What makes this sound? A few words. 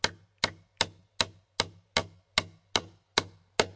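hammer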